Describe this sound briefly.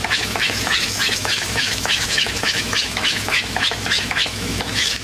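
A spoon stirring a thick mayonnaise-based burger sauce in a bowl.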